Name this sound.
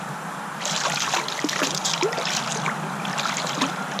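water splashing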